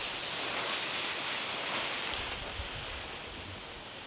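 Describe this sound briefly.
Three Explode Crazy Eyeball ground spinners hissing as they burn.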